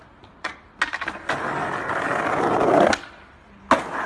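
Small hard skate wheels rolling and grinding loudly on concrete for about two seconds, then a sharp clack near the end.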